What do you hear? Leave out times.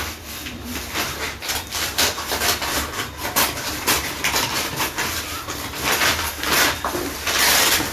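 Crinkling and rustling of a courier parcel's plastic mailer packaging as it is handled and pulled open by hand. The crackles come irregularly, with the loudest bursts late on.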